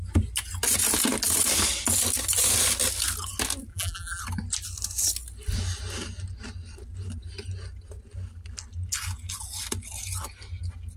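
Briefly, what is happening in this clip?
Freezer frost being crunched and chewed close to the microphone, in bouts of rapid crisp crunches with quieter pauses between them.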